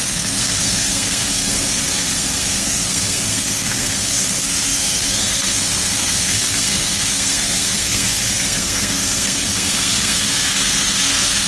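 Coated pieces of Banga-Mary fish frying in hot oil, a steady loud sizzle with a few faint clicks as metal tongs turn the pieces.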